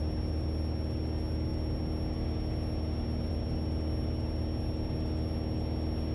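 Piper PA-28 Warrior's four-cylinder Lycoming piston engine and propeller running steadily in cruise, heard as an even cabin drone. A faint high-pitched steady whine sits over it.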